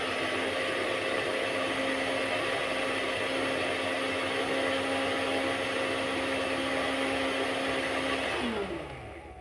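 Electric mixer grinder running at speed with a steady motor whine, then switched off about eight and a half seconds in, its pitch falling as the motor spins down.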